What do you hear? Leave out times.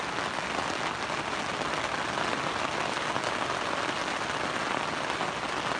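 Rain falling on a tent, heard from inside as a dense, steady hiss.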